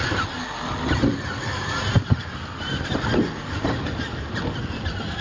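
Electric RC monster trucks' motors and gearboxes whining, the pitch rising and falling with the throttle, over the rustle of tyres on dirt, with a sharp thump about two seconds in.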